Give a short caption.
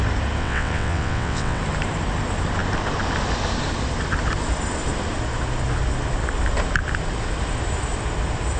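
Steady road and traffic noise heard from a moving Segway Ninebot ES1 electric kick scooter: a heavy low rumble with a few short sharp clicks scattered through it.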